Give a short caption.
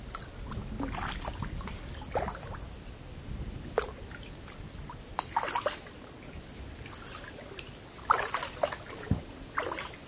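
Kayak paddling on calm water: irregular splashes and trickles as the paddle blades dip and drip, with two sharp knocks.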